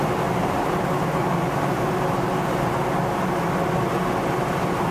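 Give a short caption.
Steady engine and road drone of a car driving through a road tunnel, heard from inside the cabin.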